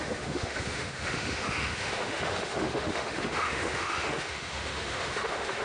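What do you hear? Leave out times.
Crude-oil tank cars of a long freight unit train rolling past: a steady rumble and clatter of steel wheels on the rails.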